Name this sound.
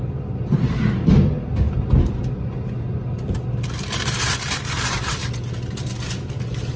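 aluminium foil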